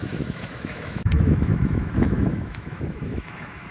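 Wind buffeting the microphone: an uneven low rumble that swells about a second in and eases off near the end, with a couple of faint clicks.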